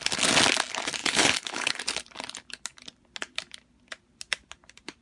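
Thin clear plastic bag crinkling as hands handle and squeeze the foam squishy sealed inside it. After about two and a half seconds it thins out to scattered light clicks and crackles.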